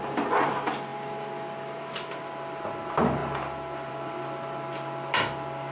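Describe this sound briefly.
A series of irregular knocks and clunks, about eight in all, some with a short ringing tail, over a steady hum.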